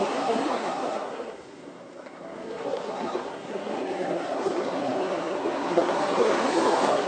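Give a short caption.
Surf breaking and washing up a sandy beach.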